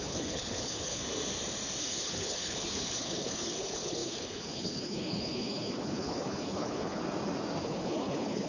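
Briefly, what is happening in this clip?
Aircraft engines with a steady high whine.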